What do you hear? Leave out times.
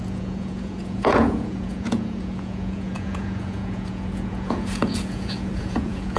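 Wooden discs being handled, turned over and stacked on a bandsaw table: light knocks and rubbing.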